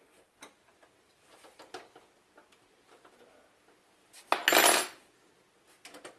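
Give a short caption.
Small metallic clicks and taps of hands working screws and hardware inside a steel computer case.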